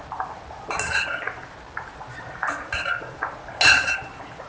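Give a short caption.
Metal spoon clinking and scraping against a non-stick cooking pot while spooning sauce over a braising whole chicken.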